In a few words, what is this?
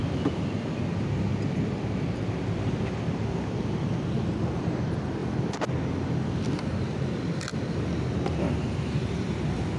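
motorcycle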